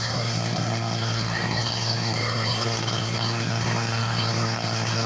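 Tractor diesel engine working steadily under load as it pulls a loaded trolley uphill, heard as a low, even hum.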